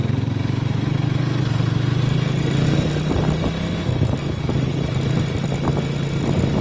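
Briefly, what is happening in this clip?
Honda Tiger motorcycle's single-cylinder four-stroke engine running while the bike is ridden.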